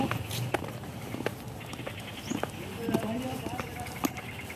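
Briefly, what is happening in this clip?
Indistinct voices of people in the background, with scattered rustles and knocks from a phone camera rubbing against clothing as it is carried.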